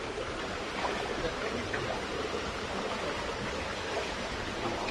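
Steady rush of flowing water in a small stream.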